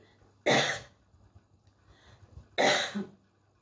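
A woman coughs twice, two short coughs about two seconds apart.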